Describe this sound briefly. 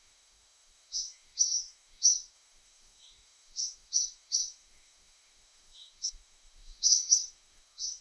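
Small bird chirping over and over: short, high chirps, often in quick twos and threes, over a faint steady high hum.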